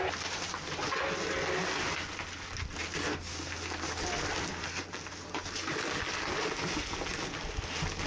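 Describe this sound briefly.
A sack rustling and dry cement powder being scooped and poured into a metal basin in irregular rasping strokes.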